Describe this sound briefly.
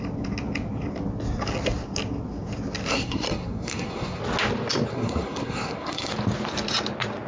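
Picture-hanging wire being threaded through the hanging hardware on the back of a frame and twisted by hand: many small scattered metallic clicks, ticks and scrapes over a steady low hum.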